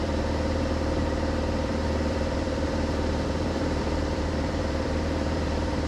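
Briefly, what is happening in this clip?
Light airplane's piston engine and propeller droning steadily in flight, heard inside the cabin.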